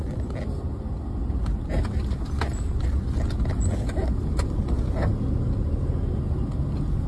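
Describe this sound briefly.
A four-wheel-drive vehicle driving along a rough dirt track: a steady deep engine and tyre rumble with scattered knocks and rattles from the bumps.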